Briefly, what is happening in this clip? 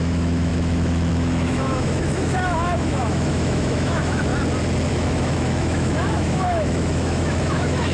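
Steady, loud drone of a small high-wing propeller plane's engine and propeller, heard from inside the cabin during the climb. Voices call out and laugh now and then over the engine noise.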